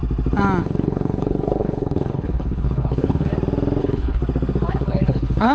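Bajaj Pulsar RS200's single-cylinder engine running steadily at low revs, with short bits of voices about half a second in and near the end.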